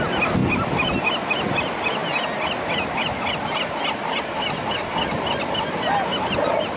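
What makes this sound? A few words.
surf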